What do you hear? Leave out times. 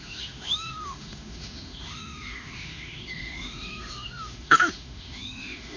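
Kittens mewing over and over in short cries that rise and fall in pitch, with birds chirping in the background.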